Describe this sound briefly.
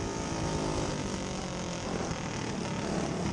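Go kart's single-cylinder four-stroke clone engine running hard through laps of a dirt oval.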